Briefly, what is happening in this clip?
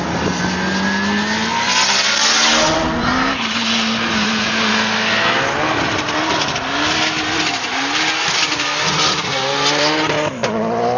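Ford Escort RS Cosworth doing donuts: the engine is held high and revs rise and fall repeatedly under wheelspin while the tyres squeal continuously.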